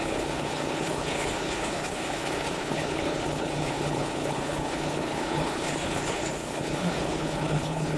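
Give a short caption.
Concrete mixer truck running steadily during a pour.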